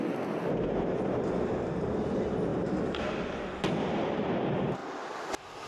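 Skateboard wheels rolling over a hard surface, with a few sharp clacks of the board, the loudest about four seconds in. The rolling briefly drops away near the end.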